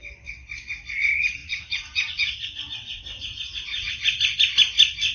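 Small bird chirping in a fast run of quick repeated notes, about five a second, louder in the second half.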